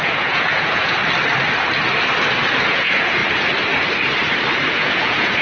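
Heavy rain pouring down in a steady hiss, with one brief louder tap of a drop about three seconds in.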